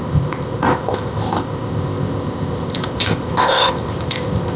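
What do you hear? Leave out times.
Metal spoon clinking and scraping against an open tin can while scooping tuna flakes out of broth: a few sharp clicks.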